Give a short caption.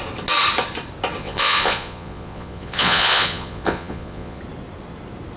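Center punch marking a hole in the steel rear mounting tab of a motorcycle gas tank.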